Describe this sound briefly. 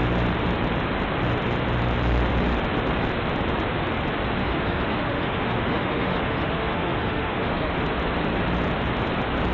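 Loud, steady rushing noise with a low drone that swells and eases, from a 5-inch FPV quadcopter in flight.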